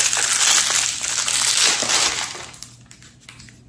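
Clear plastic packaging crinkling as it is handled and pulled open by hand. It stops about two-thirds of the way through, leaving only a few faint clicks.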